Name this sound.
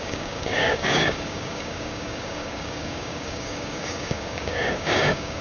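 breath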